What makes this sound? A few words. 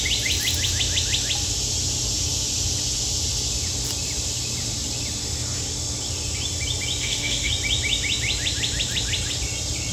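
bird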